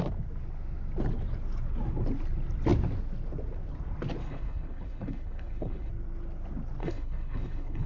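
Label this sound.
tackle box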